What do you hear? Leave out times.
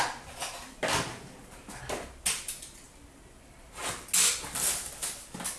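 Hockey card packs and wrappers being handled and opened: a string of short rustles and crinkles.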